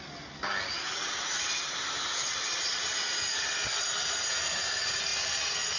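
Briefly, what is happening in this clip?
Scheppach plunge track saw running on its guide rail.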